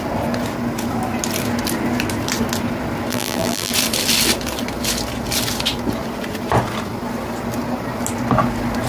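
A knife cutting the leafy crown off a whole pineapple on a plastic cutting board: scratchy, crackling rasps of the blade through the tough rind and leaves, with one sharp knock about six and a half seconds in. A steady low hum runs underneath.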